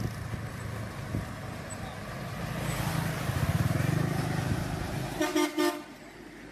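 Truck engines rumbling as loaded flatbed trucks pull past, growing louder about halfway through. A vehicle horn sounds in a quick run of short toots about five seconds in.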